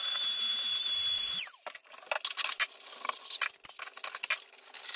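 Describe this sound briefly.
Sped-up clicking and clattering of plastic fittings and hand tools as a toilet cistern's ball valve (float valve) is taken out and a new one fitted.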